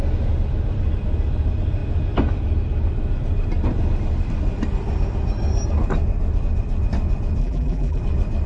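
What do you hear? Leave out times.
Class 205 'Thumper' diesel-electric multiple unit on the move, heard from the cab.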